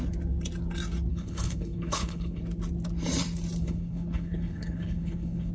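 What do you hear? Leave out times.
A person chewing and crunching food close to the microphone, with irregular sharp crunches, over a steady low hum.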